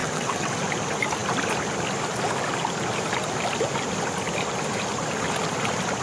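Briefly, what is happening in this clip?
Muddy rainwater runoff pouring over an eroded earth bank in several small falls and churning in the pool below: a steady, even rush of water with small splashes.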